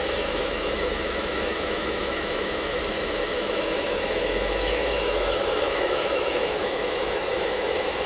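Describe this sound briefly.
Handheld electric hair dryer blowing steadily, a constant airy hiss, aimed at a wet dog's coat after a bath. A few faint clicks come now and then.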